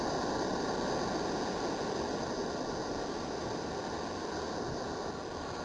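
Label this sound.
noise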